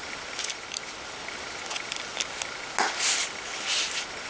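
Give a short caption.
Plastic LEGO bricks and plates clicking and snapping as they are handled and pressed together, irregular sharp clicks with a few louder snaps spread through, and soft rustles of fingers on the pieces between them.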